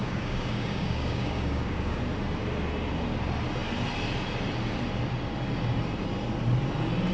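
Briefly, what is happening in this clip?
Crawler-mounted pile driver rig's engine running steadily.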